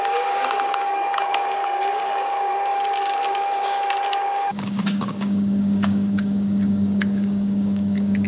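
Scattered light metallic clicks and taps as the 2012 Ford C-Max's front brake caliper guide pins are drawn out and the caliper is lifted off the disc, over a steady hum that drops to a lower pitch about five seconds in.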